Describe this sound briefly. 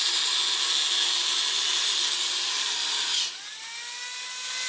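Angle grinder cutting through the bars of a metal window grille: a loud grinding hiss over the motor's whine.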